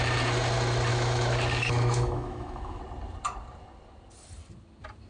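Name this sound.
drill press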